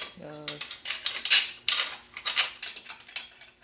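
Hand wrench turning a steel bolt into the engine guard mount: a run of irregular sharp metallic clicks and clinks from the tool, bolt and spacer.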